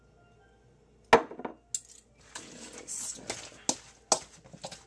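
Metal fork clinking and scraping against a stainless steel mixing bowl while stirring shredded chicken through sauce. A sharp knock comes about a second in, then a run of clinks with scraping in between.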